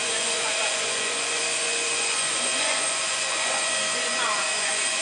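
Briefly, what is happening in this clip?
Steady rushing noise with a high, unchanging whine from a parked jet airliner's turbine on the apron.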